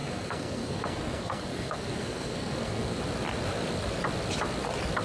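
Table tennis ball bounced four times, about half a second apart, while a player readies a serve; then a rally of sharp ball strikes on bats and table from about three and a half seconds in. A steady arena crowd murmur runs underneath.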